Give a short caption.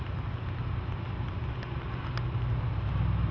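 Flash flood front rushing down a dry sandy riverbed, a steady hiss of moving water.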